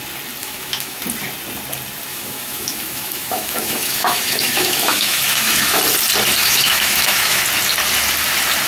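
Peeled potatoes sizzling as they fry in hot mustard oil. The sizzle swells about three and a half seconds in as the rest of the potatoes are tipped in, with a few sharp knocks.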